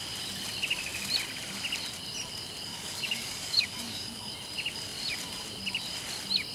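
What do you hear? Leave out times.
Bush ambience: a steady high-pitched insect drone with scattered short bird chirps.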